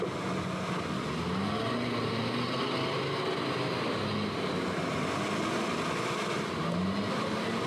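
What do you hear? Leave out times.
Off-road 4x4 engine running under load, its pitch rising and falling repeatedly with the throttle.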